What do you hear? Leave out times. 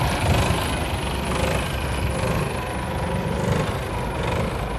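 Mercedes Actros 1840's 400 bhp Euro 6 diesel engine idling steadily, a constant low diesel clatter.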